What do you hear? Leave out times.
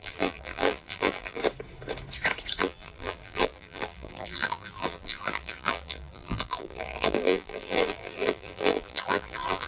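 Hard ice cubes being bitten and chewed close to the microphone: a dense, irregular run of sharp crunches and cracks.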